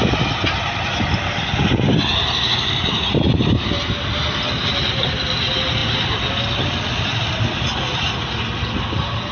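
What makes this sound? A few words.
dump truck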